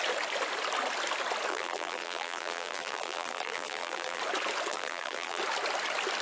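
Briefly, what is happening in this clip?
Steady rush of running water with trickling.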